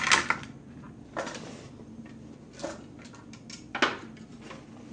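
Plastic gel pens clattering against each other and a clear acrylic box as they are handled, a short rattle at the start followed by three fainter knocks spread over the next few seconds.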